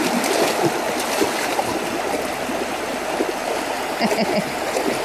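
Small mountain creek running and trickling over stones around a dog wading in it, with faint splashes. About three and a half seconds in there are three quick voiced sounds in a row.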